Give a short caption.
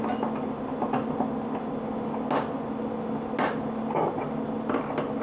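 Screwdriver clicking and tapping on the screws of an Atari 410 program recorder's circuit board as they are worked loose.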